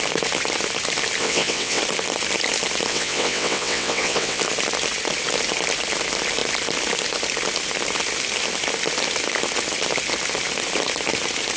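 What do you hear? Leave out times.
Steady rain falling, with many separate drops ticking against a surface and a few louder single drops standing out.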